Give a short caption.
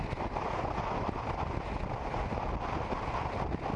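Steady rush of wind on the microphone, with road and engine noise, from a touring motorcycle cruising at highway speed.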